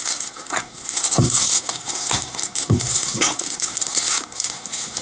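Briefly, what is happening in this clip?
Aluminium foil wrapped around a condensed milk container crinkling and crackling as it is handled.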